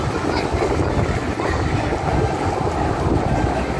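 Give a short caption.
Wind rumbling on the microphone, with voices talking in the background.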